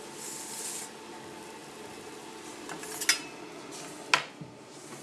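A toasted sandwich scraped off the conveyor toaster's stainless steel shelf, then two sharp clinks of plate and knife, the second the loudest, over the steady hum of the running conveyor toaster.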